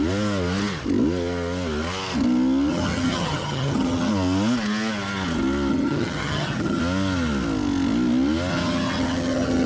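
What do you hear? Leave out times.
Enduro motorcycle engine heard on board, revving up and down over and over as the throttle is opened and closed.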